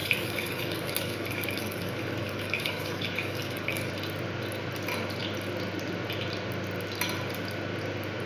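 A metal spoon clinking and scraping in a small steel pan as a wet tempering of mustard seeds and red chillies is scooped out. Light clinks come now and then over a steady low hum.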